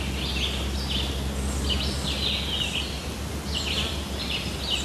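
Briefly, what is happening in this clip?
Birds calling in a leafy forest: many short, high chirps and calls overlapping without a break, over a low steady hum.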